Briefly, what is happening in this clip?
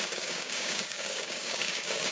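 A bag of potato crisps being squeezed and crushed by hand: the plastic packet crinkles and the crisps inside crunch and crackle without pause.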